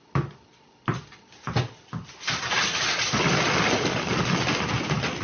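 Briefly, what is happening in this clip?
Balls bouncing on a hardwood floor.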